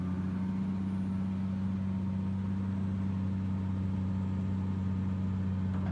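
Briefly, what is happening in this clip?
Caterpillar hydraulic excavator's diesel engine running steadily at working speed, a loud, even drone.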